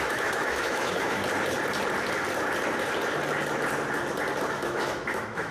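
Audience applauding, a dense patter of hand claps that starts suddenly and dies away near the end.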